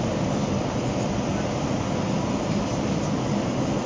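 Steady cabin noise of a Boeing 787-9 airliner on approach, heard from a window seat beside the wing: an even rushing of engines and airflow with a low rumble underneath.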